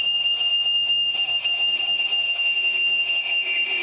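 Liquid nitrogen boiling off and jetting from the fill fitting of a telescope's cooled detector dewar as it is filled. It makes a loud, steady hiss with a high whistle held on one pitch. Liquid spilling out like this is the sign that the dewar is full.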